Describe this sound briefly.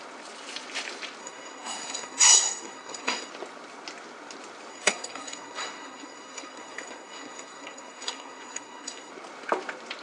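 A stainless-steel pot of sujebi (hand-torn dough soup) boiling hard, close to boiling over.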